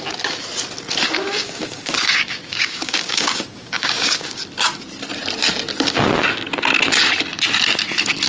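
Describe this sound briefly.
A thin green bag being untied, opened and handled.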